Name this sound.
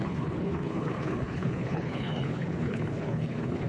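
race car engine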